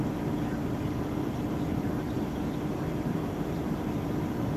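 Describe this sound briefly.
Steady engine drone and road rumble of a semi truck heard from inside its cab while it drives at highway speed, with a few faint ticks or rattles.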